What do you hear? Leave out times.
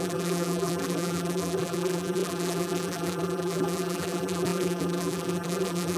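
Steady room tone picked up by the recording microphone: an even hiss with a constant low hum underneath, unchanging throughout.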